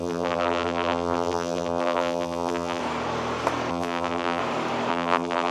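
Steady mechanical hum in the shop, with two light clicks about three and a half and five and a half seconds in as the timing chain and intake cam sprocket of a GM Ecotec engine are handled.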